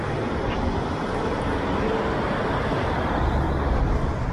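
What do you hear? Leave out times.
City street traffic with a steady low rumble.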